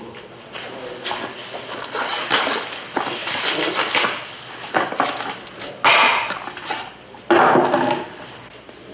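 A small gift-wrapped box being unwrapped and opened: paper rustling and crackling, with two sudden louder sounds about six and nearly seven and a half seconds in.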